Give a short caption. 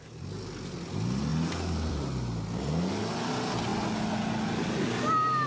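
Jeep Cherokee XJ engine revved up and down over and over as the 4x4 works through deep mud ruts.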